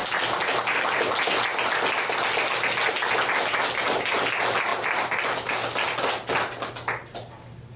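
Small audience applauding, the clapping thinning out and dying away about seven seconds in.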